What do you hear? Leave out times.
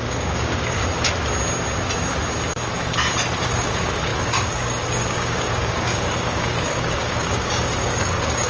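Steady rushing noise of gas burners under earthenware pots of samgyetang at a full boil, with a low rumble underneath.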